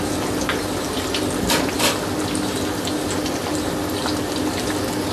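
Breadcrumb-coated chicken wings deep-frying in hot oil in a wok: a steady sizzle with scattered pops and crackles.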